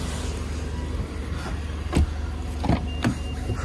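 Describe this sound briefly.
Car doors of a Mitsubishi Outlander PHEV being handled.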